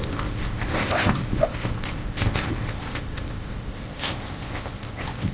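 Black Labrador retriever puppies feeding from a bowl together, with brief squeaks and grunts over a busy run of small clicks and knocks.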